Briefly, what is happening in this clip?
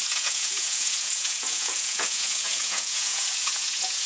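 Butter and oil sizzling in hot frying pans, a steady high hiss, as sliced onions, shiitake mushrooms and sun-dried tomatoes are sautéed alongside pan-fried fish fillets. Scattered clicks and knocks of the pan and utensil break in as the vegetables are tossed.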